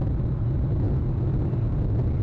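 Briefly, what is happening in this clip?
Steady low rumble of outdoor background noise, even throughout, with no distinct calls or knocks.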